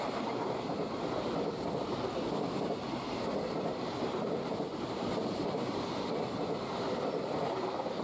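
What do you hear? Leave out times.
A freight train hauled by an EF210 electric locomotive passes close by, its container wagons' wheels clattering continuously over the rails.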